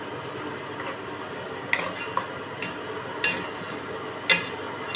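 Wooden spatula stirring pieces of lamb in a metal cooking pot, knocking and scraping against the pot in a string of irregular clicks, the loudest knock about four and a half seconds in.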